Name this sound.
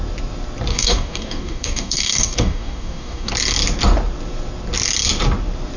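ratchet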